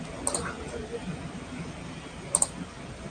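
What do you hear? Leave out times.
Two sharp double clicks.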